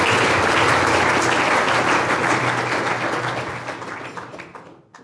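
Audience applauding, the clapping fading away over the last couple of seconds and then cutting off to silence.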